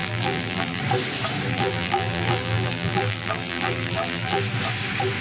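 Many Aztec dancers' ankle seed-pod rattles (ayoyotes) shaking together as they dance, a dense, steady rattling hiss, with a low beat and short repeated higher notes underneath.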